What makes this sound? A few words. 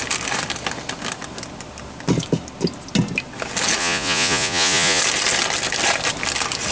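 plastic bag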